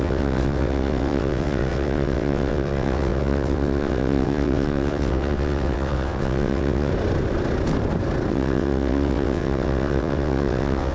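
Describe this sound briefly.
Dirt bike engine running while the bike is ridden, its level holding steady.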